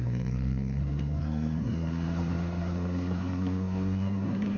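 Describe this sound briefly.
Car engine heard from inside the cabin while driving.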